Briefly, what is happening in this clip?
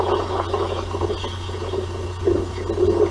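Osprey calling.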